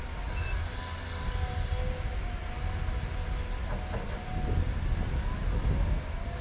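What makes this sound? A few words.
excavator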